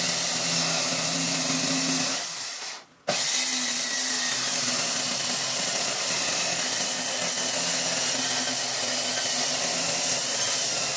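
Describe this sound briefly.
Handheld circular saw ripping through a thick wooden slab along a metal straightedge, its motor running steadily under the cutting noise.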